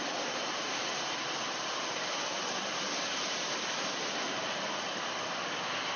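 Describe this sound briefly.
In-bay automatic car wash running: water spray and the wash machinery make a steady rushing noise with a faint steady high whine, while the spinning brushes of the gantry move onto the car.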